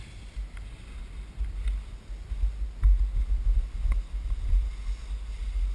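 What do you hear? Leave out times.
Wind buffeting the camera microphone while skiing fast downhill.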